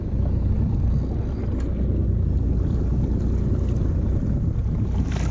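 Wind buffeting the microphone as a steady low rumble, with water washing against the hull of a small fibreglass boat.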